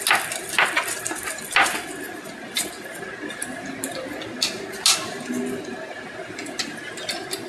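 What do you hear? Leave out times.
Irregular sharp metallic clicks and clinks of a hex key working the 4 mm Allen bolts on the outboard housing of an Agilent IDP7 dry scroll pump as the bolts are snugged down.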